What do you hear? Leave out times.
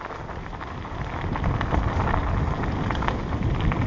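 Bicycle tyres rolling fast over a dirt and gravel trail, with many small ticks and rattles from grit and the bike, over a low rumble of wind buffeting the microphone.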